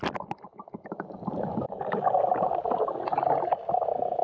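Water heard through a camera's waterproof housing as it is dipped into the sea: a few sharp knocks and splashes as it goes under, a little under half a second in, then a steady muffled underwater rush with gurgles and small clicks.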